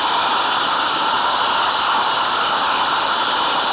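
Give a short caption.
Steady rushing hiss with no rhythm from a 16 mm scale garden-railway train running along the track, heard from a camera riding on the train.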